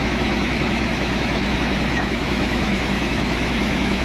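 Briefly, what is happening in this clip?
Band sawmill running steadily, its drive engine and blade cutting a large trembesi log, with three brief sharp dips in the sound.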